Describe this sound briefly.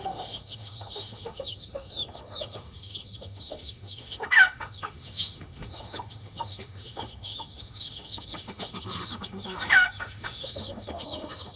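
A brood of week-old chicks peeping continuously in a high, busy chatter.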